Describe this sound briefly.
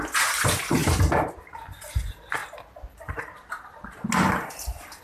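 Water being poured and splashed from a plastic basin, coming and going in spells.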